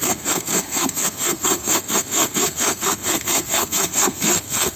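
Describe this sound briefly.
Silky hand saw cutting through a thick log.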